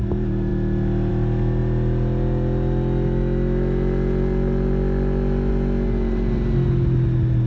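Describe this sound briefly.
Honda VFR750 (RC36) 90-degree V4 engine through a modified original muffler, heard onboard while riding. The engine note climbs and falls several times, with sudden jumps in pitch at the gear changes.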